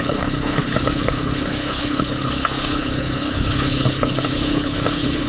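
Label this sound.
boat motor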